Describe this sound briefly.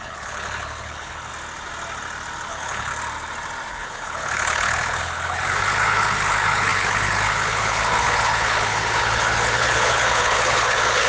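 Farm tractor diesel engine running hard while pulling a loaded trolley.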